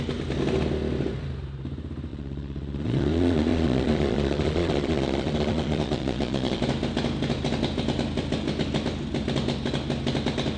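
Engine of a cheap Amazon-bought pit bike running, dipping about one and a half seconds in and then picking back up and holding steady.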